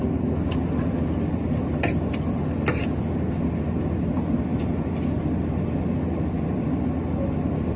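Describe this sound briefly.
A metal spoon clinking and scraping against a plate of rice now and then.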